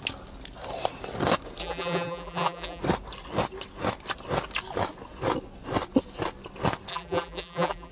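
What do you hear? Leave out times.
Crunching and chewing as ice cream coated in hard, crunchy granules is bitten, with many sharp crackling clicks.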